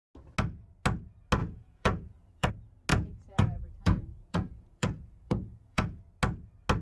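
Hammer blows in a steady rhythm, about two a second, starting abruptly just after the opening.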